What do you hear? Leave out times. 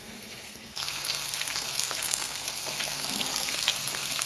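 Batter-coated prawns deep-frying in hot oil.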